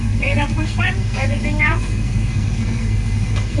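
Car engine idling, a steady low rumble heard from inside the cabin while the car stands stopped, with a faint voice speaking briefly in the first half.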